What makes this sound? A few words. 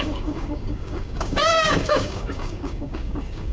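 chicken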